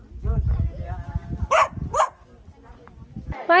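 Two short dog barks about half a second apart, over a low wind rumble on the microphone, followed near the end by a woman starting to speak.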